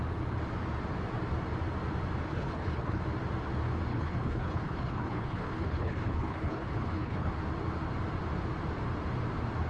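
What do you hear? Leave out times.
Steady flight-deck noise of a Learjet in flight: the rush of air past the cockpit and the hum of its rear-mounted turbofan engines, with a steady low tone running underneath.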